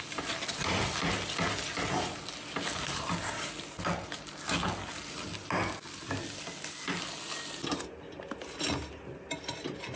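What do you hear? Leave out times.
Spatula scraping and knocking against a non-stick pot while thick fufu dough is stirred and mashed, in irregular strokes with a few sharp knocks.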